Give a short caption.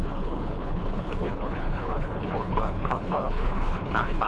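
Cessna Citation 501 cockpit on approach: the steady low drone of the jet's engines and airflow, with voices talking over it through most of the stretch.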